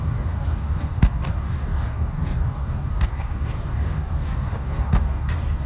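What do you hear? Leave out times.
Wind rumbling on the microphone.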